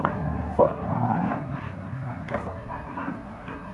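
A Rottweiler giving a few short, separate yelps and whines, eager for a tug toy held up above it.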